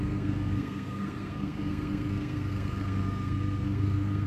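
Commercial Bobcat zero-turn mower's engine running steadily while mowing, a low drone with a faint steady whine above it, easing slightly about a second in.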